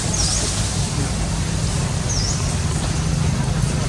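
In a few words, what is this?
bird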